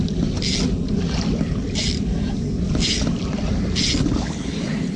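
Steady low rumble of wind on the microphone, with a short high chirp repeating about once a second.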